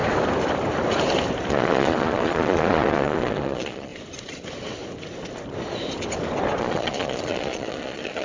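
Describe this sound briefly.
Rushing noise of a mountain bike ridden fast down a trail: wind and tyre-on-dirt noise on the rider's camera microphone.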